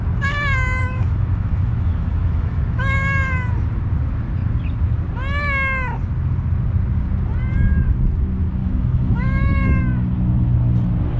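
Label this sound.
cat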